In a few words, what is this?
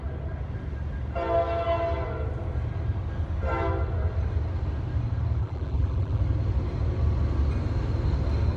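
freight train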